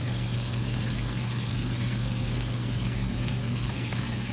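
Chicken breast sizzling in hot oil in a sauté pan: a continuous hiss over a steady low hum.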